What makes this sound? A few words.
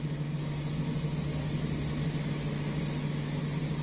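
aircraft tug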